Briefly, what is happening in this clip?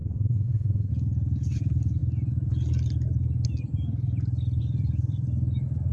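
A steady low rumble that does not change.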